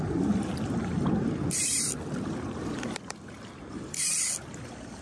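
Pontoon boat oars stroking through the water, a short splashy swish about every two seconds, over a steady low rumble. A click comes about three seconds in, and the rumble then drops off.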